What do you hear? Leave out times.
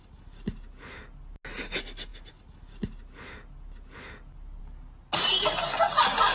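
A cat sniffing a foot in a sock: several short, soft sniffs with small clicks, in a pattern that repeats.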